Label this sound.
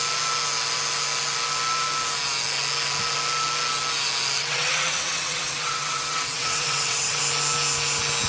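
power tool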